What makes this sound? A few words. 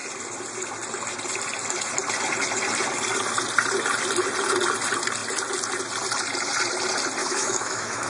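running water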